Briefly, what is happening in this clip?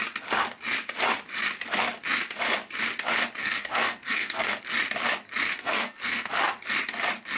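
Ganesh manual pull-cord vegetable chopper: after a few clicks as the plastic lid is fitted, the cord is yanked again and again in quick succession, spinning the blades through onion chunks with a fast whirring clatter, in three runs with short pauses.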